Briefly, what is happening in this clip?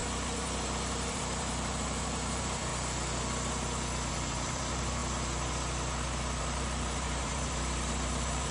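A 420cc four-stroke, roughly 15 hp engine runs steadily, driving a bandsaw mill's blade as it cuts along a log.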